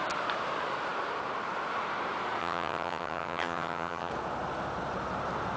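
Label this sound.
ambient noise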